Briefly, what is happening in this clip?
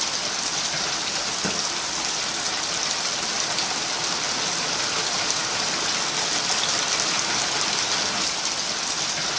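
Steady rain falling, a dense even hiss that stays at one level.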